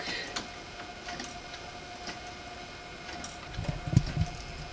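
Ticking of a 3D-printed replica Huygens pendulum clock: the plastic escape wheel teeth click against the front and back anchor pallets about every half second. The maker takes this as the sign of a well-set escapement with an even beat. A low rumble comes in near the end.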